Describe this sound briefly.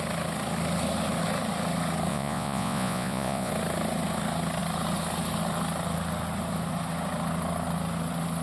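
Bell 407 helicopter's single turboshaft engine and rotors running steadily.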